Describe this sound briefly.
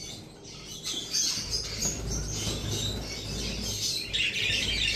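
A flock of budgerigars fluttering and flapping around their aviary flight, with some chirping, as they scatter from a net going in to catch the males.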